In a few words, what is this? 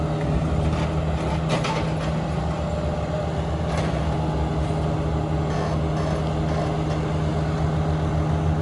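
excavator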